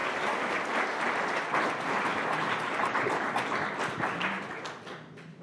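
Audience applauding, a dense patter of many hands clapping that fades out over the last second or so.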